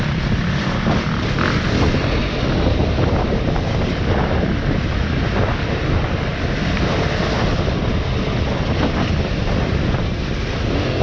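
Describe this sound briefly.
Off-road motorbike running along a rough dirt track, its engine mixed with heavy wind buffeting on the microphone and frequent knocks from the bike going over bumps.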